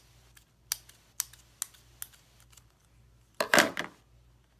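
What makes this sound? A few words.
scissors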